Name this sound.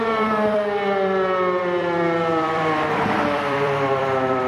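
siren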